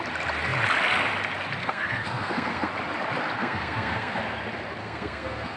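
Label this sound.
sea waves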